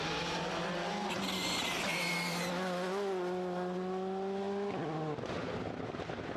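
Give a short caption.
Rally cars at full throttle on a tarmac stage, among them a Subaru Impreza: engines revving up and dropping through gear changes, with a couple of short high squeals.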